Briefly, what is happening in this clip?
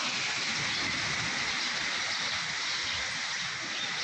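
Steady outdoor noise like wind and surf.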